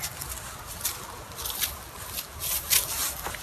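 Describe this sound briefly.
Footsteps and bodies pushing through dry fallen leaves, grass and pine brush in the forest undergrowth, with scattered crackles and twig snaps and a low rumble of the camera being handled on the move.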